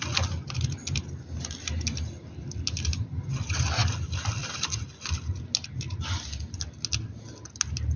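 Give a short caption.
Budgerigar pecking at a millet spray, cracking and husking the seeds with its beak: a run of quick, irregular dry clicks and small rustles, over a low steady hum.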